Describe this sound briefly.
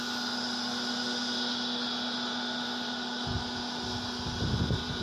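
Electric water-pump motor humming steadily as it pumps irrigation water to the wheat field.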